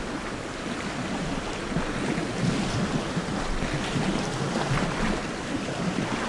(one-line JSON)
{"title": "lake Kertuoja, Lithuania, wind", "date": "2017-08-10 13:30:00", "description": "the lake itself just before the storm", "latitude": "55.19", "longitude": "25.63", "altitude": "157", "timezone": "Europe/Vilnius"}